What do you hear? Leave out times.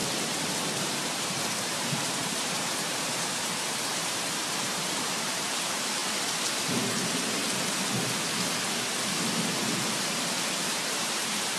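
Heavy rain falling on a flooded street, a steady hiss.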